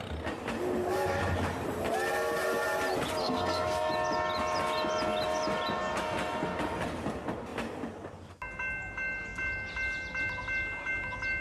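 Train horn sounding in several blasts over a rhythmic clatter of wheels on rail joints. About eight and a half seconds in it changes abruptly to one long steady chord.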